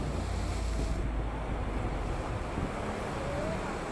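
Waves washing and breaking against a rocky seawall, a steady rushing noise, with low wind rumble on the microphone.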